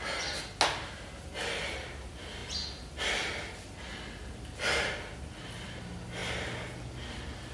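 A man breathing hard after a set of push-ups, catching his breath in heavy breaths about once a second. A single sharp click comes a little under a second in.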